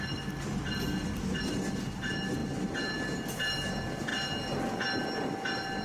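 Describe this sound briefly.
EMD GP38 diesel-electric locomotive with a 16-cylinder two-stroke engine, running at low speed as it creeps up to and over a street crossing.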